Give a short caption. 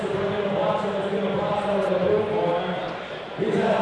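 A single voice singing slow, long-held notes in three phrases.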